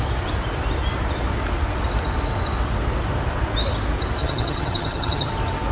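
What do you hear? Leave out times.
A small songbird singing.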